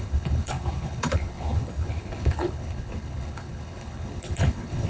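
About half a dozen faint, scattered clicks from a computer keyboard and mouse as values are typed in, with a quick pair of clicks near the end.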